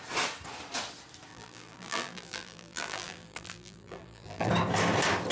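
A few sharp knocks and clatters while walking, then a longer metallic rattling scrape near the end as a steel sheet-metal gate is pushed open.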